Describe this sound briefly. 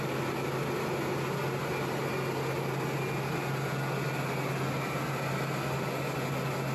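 A steady hum from a shop fan or air-conditioning unit.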